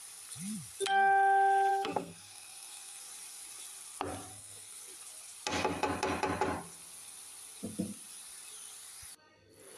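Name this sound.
frying pan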